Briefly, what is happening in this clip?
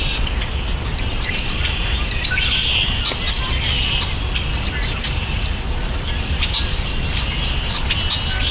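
Many small birds chirping and calling.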